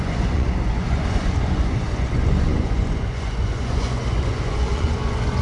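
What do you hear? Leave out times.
A boat's engine running with a steady hum under a haze of wind and water noise.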